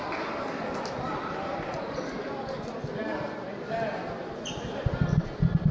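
A handball bouncing on the indoor court floor, several quick low thumps near the end, over the low murmur of a sports hall crowd and distant voices.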